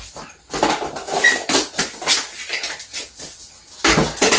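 Cardboard packaging being handled on a desk: light taps and rustles as a small product box is set down, a brief squeak about one and a half seconds in, then louder rustling of cardboard near the end as another box is reached into.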